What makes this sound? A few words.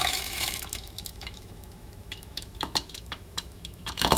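water pouring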